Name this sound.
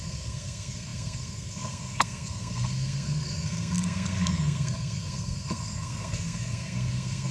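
engine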